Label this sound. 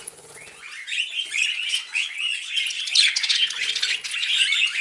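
budgerigar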